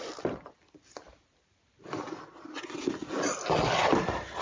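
Rustling packaging and handling knocks as a 2 kW Planar diesel heater is lifted out of its box. There is a short burst at first, a pause, then a longer bout of rustling with a few sharp knocks toward the end.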